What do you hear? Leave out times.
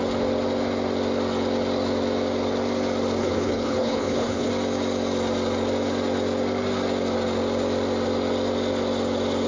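Portable bandsaw mill's small petrol engine running at steady speed under load while the band blade saws lengthwise through a green ironbark log. An even, unbroken drone.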